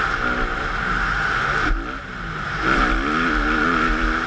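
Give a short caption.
Motocross bike engine heard from a camera mounted on the bike, revving up and dropping back again and again as the rider accelerates, shifts and brakes around the track, with a steady high whine beneath.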